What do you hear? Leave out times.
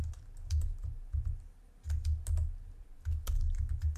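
Computer keyboard typing: irregular keystrokes and clicks, each with a dull low thud, as text is copied, pasted and edited.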